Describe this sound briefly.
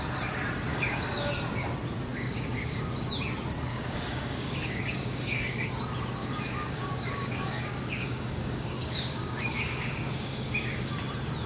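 Many birds chirping and calling in short, varied phrases over a steady low hum.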